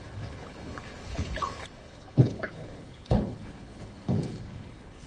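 Slow footsteps on a wooden floor: four dull steps about a second apart, the first the loudest.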